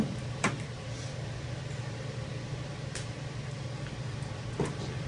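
A few sharp clicks and small knocks from hand tools and wire being worked while splicing electrical wiring, over a steady low hum.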